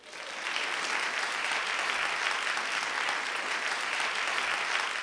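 Applause, many hands clapping, swelling up over the first second and cutting off shortly before the end.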